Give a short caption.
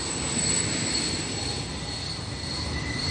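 Container freight train's loaded flat wagons rolling past close by: a steady rumble of wheels on rail.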